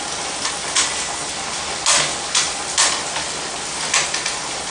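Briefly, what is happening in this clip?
Food being handled at the kitchen counter: about six short scrapes or rustles over a steady low hiss.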